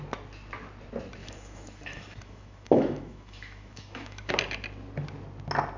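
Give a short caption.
Clicks and clinks of a small clip-top dye jar being handled on a table.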